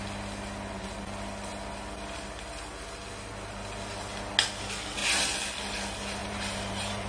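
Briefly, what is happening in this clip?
A spoon clinks and scrapes in a seasoning jar and against a stainless steel pot as seasoning is spooned in.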